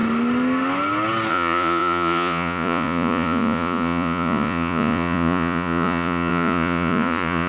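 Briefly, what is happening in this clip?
Snowmobile engine running under throttle while riding over snow, its revs rising and falling constantly.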